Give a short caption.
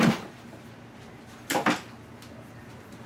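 A padded nylon camera backpack being handled: fabric rustling with a string of short knocks and clicks as the bag is turned over and its front pocket is worked.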